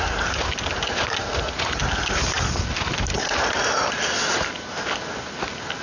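Footsteps crunching on frosted grass, short irregular crunches about two a second, with a low wind rumble on the microphone for the first few seconds.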